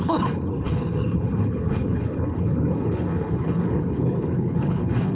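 Car engine and road noise heard from inside the cabin while driving, a steady low hum.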